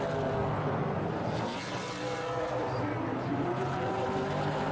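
Several super late model stock cars' V8 engines running at race speed, their blended engine notes rising and falling as the cars come through the turn.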